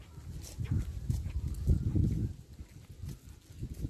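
Footsteps on a brick-paved path as the person filming walks, a few soft clicks spaced under a second apart, over an uneven low rumble on the microphone that swells about one and two seconds in.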